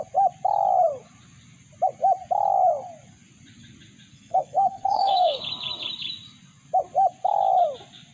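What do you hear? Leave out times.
A dove cooing over and over, likely the decoy dove used to lure wild doves. A few faint short coos come first.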